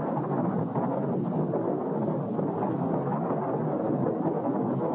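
Steady, loud rumbling roar of an exploding rocket's fireball, with no single distinct blast.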